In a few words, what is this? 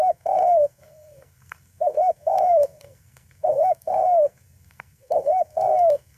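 dove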